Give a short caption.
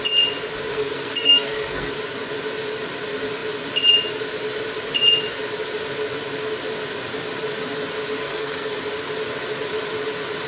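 Touch controls of an electric glass-ceramic cooktop beeping as they are tapped.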